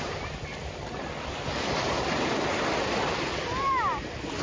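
Ocean surf washing ashore, swelling and fading, with wind buffeting the microphone. A brief high arched call cuts in about four seconds in.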